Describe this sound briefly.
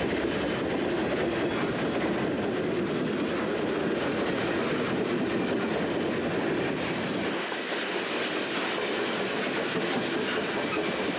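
Freight cars of a long mixed freight train, boxcars and centerbeam lumber flatcars, rolling past close by: a loud, steady noise of steel wheels running on the rails.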